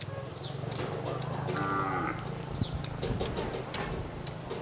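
Cattle lowing in the background, one call about two seconds in and a shorter one a little after three seconds, over a steady low hum, with a few short high falling bird chirps.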